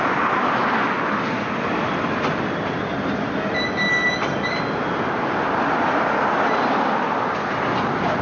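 Freight cars rolling steadily across a steel girder railroad bridge, a continuous rumble of wheels on rail. A brief high wheel squeal comes about four seconds in.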